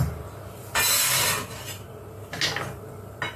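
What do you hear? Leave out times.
A few separate knocks and taps of a Chinese cleaver and cut carrot sticks on a cutting board.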